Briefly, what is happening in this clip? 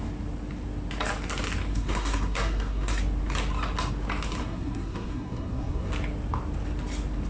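Plastic zip-top bags crinkling and rustling as they are handled.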